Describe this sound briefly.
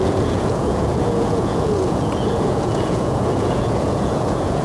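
Steady rush of strong wind on the microphone by the river.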